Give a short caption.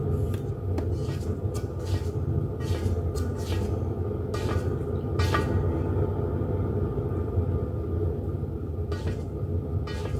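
Pottery wheel running with a steady low rumble and hum while a tall jug of wet clay is thrown on it. Irregular sharp clicks and taps come from hands and a wooden rib working the spinning clay.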